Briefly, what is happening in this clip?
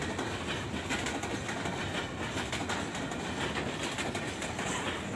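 Freight train of covered box wagons passing close by: a steady rumble of steel wheels on the rails with a rapid clickety-clack of wheels crossing the rail joints.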